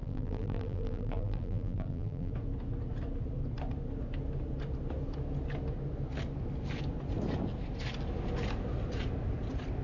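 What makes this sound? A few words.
engine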